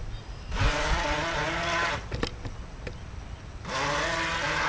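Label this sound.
RC boat motor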